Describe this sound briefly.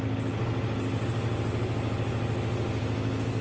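John Deere 5310 tractor's diesel engine running steadily with a strong low hum while the mounted backhoe is worked.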